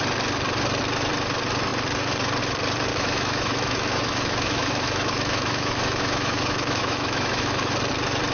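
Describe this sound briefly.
A steady, unchanging mechanical drone: a low hum under a wash of hiss, with no breaks or rhythm.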